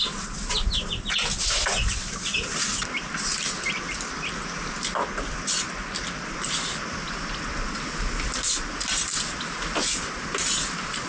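Chickens clucking now and then in short separate calls, the loudest about one and a half seconds in.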